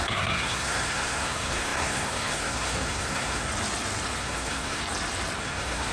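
Mushroom sauce sizzling and bubbling steadily in a frying pan over high heat, with one brief knock about half a second in.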